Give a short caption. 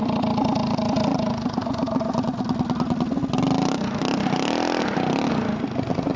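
Minibike engine revving as the bike is ridden hard across a dirt track. The pitch climbs and drops with the throttle several times.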